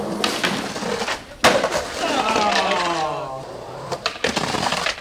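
Skateboard on concrete: wheels rolling and sharp clacks of the board, with one loud board slap about a third of the way in and another sharp impact right at the end. In the middle a person's voice is drawn out, falling in pitch.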